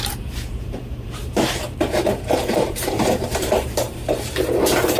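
Costume jewelry handled in a pile: beads, chains and bangles clicking and rattling against each other in irregular small clicks, with a louder clatter near the end.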